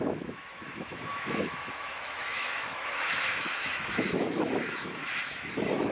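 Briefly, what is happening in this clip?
Boeing 737 MAX's CFM LEAP-1B turbofans running at takeoff power during the takeoff roll, a steady jet noise with a faint high whine. Wind gusts buffet the microphone throughout, in irregular surges.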